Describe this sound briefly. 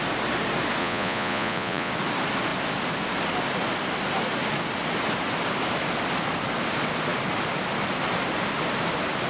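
Rhine Falls water rushing over rock ledges: a steady, unbroken rush of falling water.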